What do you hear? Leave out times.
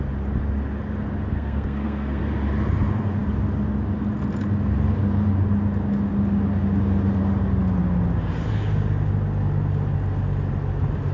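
Road traffic: motor vehicle engines running close by, a low steady hum that shifts in pitch as vehicles change.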